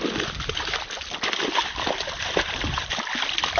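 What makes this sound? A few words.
water splash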